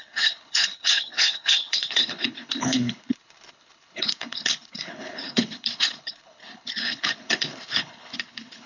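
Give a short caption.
A steel bearing puller being handled and fitted onto the bearing of an electric motor's rotor shaft: irregular metallic clicks and clinks of its jaws and arms against the bearing and housing.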